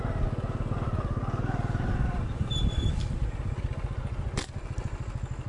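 Motorcycle engine running steadily with a fast, even pulse while riding, heard from on the bike. A single sharp click about three-quarters of the way through.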